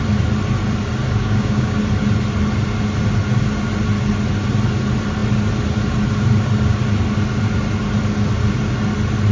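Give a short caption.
Steady low machine hum from a kitchen appliance.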